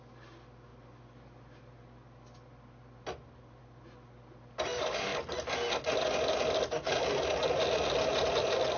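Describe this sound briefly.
Silhouette Cameo 4 vinyl cutter cutting a design with a CB09 blade in an adapter.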